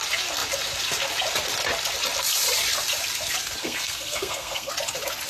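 Spring water poured from a plastic dipper into a wok of cooking moss, trickling and splashing.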